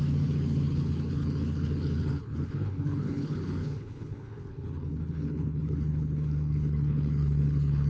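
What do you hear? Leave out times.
The 525 hp Cummins ISX straight-six diesel of a fully loaded International ProStar dump truck, running under load and heard from inside the cab.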